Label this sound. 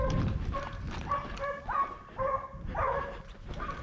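dog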